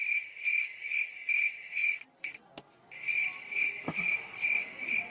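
Cricket chirping, loud and close, in an even pulsing trill of about three chirps a second that breaks off briefly about halfway through. It is a comic 'crickets' cue for a blank, awkward silence while the characters try to think of an idea.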